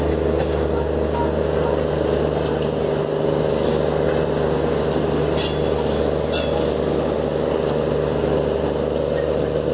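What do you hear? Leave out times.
Steady running rumble and hum of a train heard from on board, at an open doorway as it pulls out.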